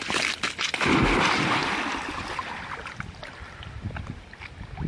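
Golden retriever leaping off the shore into a lake: a loud splash about a second in, then water washing and fading as it swims off.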